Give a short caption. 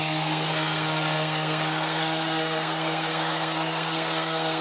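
Dexter Power 230 W random orbital sander running steadily with its disc sanding bare wood.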